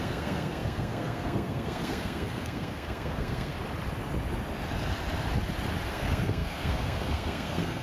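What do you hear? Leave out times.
Wind buffeting the microphone over the steady wash of small waves breaking on a sandy beach, with the surf hiss swelling now and then.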